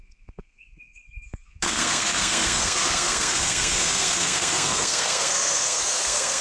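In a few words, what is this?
water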